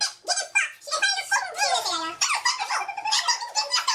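Women squealing and shrieking with excited laughter, high-pitched and almost without a break.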